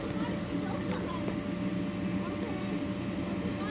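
Steady low mechanical hum that holds level throughout, with faint voices and a few short chirps in the background.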